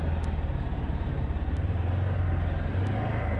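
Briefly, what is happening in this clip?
A four-wheeler's engine running as it drives along a dirt trail.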